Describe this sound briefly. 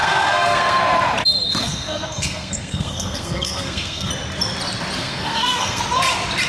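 Basketball bouncing on a hardwood gym floor during play, a run of irregular thuds in a reverberant hall, with voices of players and spectators throughout.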